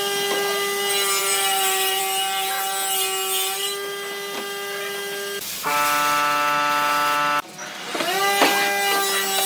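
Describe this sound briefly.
A power tool motor spins up and runs at a steady pitch, stops briefly and spins up again.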